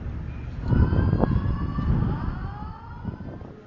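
A vehicle passing by. Its noise swells about a second in, and several whining tones glide slowly down in pitch as it moves away, fading by near the end.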